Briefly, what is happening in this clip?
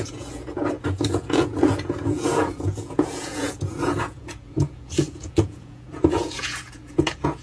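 A sheet of white A4 paper being folded and creased by hand.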